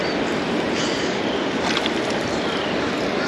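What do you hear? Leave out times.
Steady rushing noise of the Potomac River's current running over rocks, with a few faint, short high chirps now and then.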